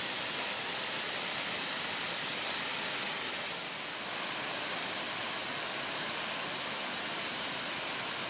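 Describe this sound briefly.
Steady rushing roar of a large waterfall in full flow, swollen by days of rain, its sound a dense, even hiss with no breaks.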